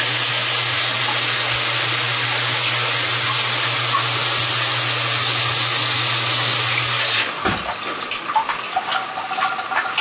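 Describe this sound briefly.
Sump pump running with a steady electric hum and dripping water.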